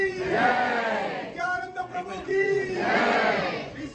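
A group of voices chanting loudly together, held notes alternating with phrases that rise and fall.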